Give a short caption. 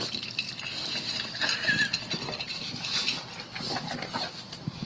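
Dogs lapping and slurping water from a glass bowl as they try to mouth out a piece of cereal floating in it, with irregular wet splashes and clicks.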